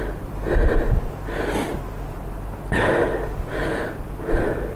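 A man breathing hard through the mouth while recovering from heavy exertion: about five deep breaths, roughly one a second.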